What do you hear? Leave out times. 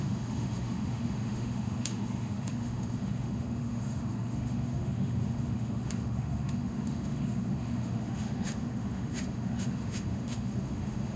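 A knife cutting and scraping a polystyrene foam tray, heard as scattered short clicks and scratches over a steady low hum.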